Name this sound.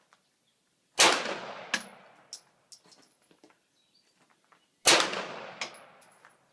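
pistol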